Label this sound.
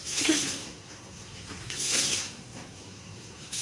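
water splash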